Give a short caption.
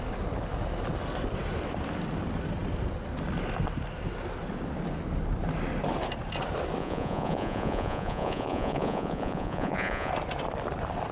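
Wind buffeting the microphone of a bicycle-mounted camera while riding, over the rumble of tyres on the trail and rough ground, with a few short rattling knocks now and then.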